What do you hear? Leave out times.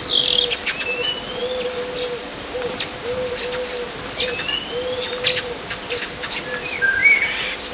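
Small birds chirping with short sliding calls.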